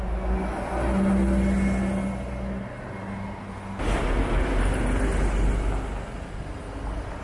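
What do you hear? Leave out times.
Road traffic passing a crosswalk: vehicles rumble by in waves.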